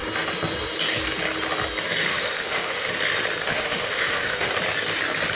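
Electric hand mixer running steadily at full speed, its beaters whisking eggs and sugar in a plastic bowl, with a high steady whine over the motor noise.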